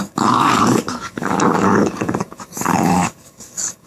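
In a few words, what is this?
dog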